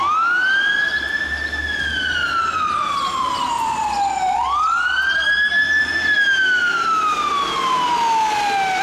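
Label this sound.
fire engine siren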